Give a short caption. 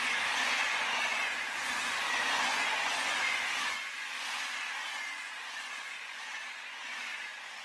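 VR Sr 2 electric locomotive and a long rake of fifteen double-deck passenger coaches passing at speed: a loud rush of wheels on rail, with a high whine sliding downward in pitch.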